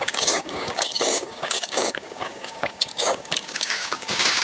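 Close-miked eating of saucy instant noodles: slurping the strands in and chewing with wet, irregular mouth clicks. There is a longer hissing slurp about four and a half seconds in.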